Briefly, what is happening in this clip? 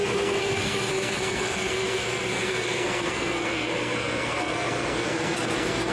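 Indoor go-karts running: a steady electric-motor whine with slowly falling pitch, over tyre and track noise.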